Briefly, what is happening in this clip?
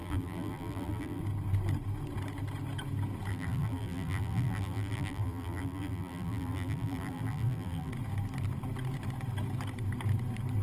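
Continuous low rumble of wind on a bike-mounted camera and bicycle tyres rolling through water on a wet road, with cars driving past.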